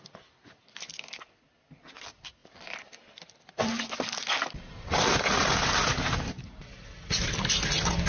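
Car tyre rolling over and crushing plastic containers and Orbeez: crackling and crunching, with liquid squirting out. The crushing is loudest from about halfway through and again near the end, after a few seconds of lighter crackles.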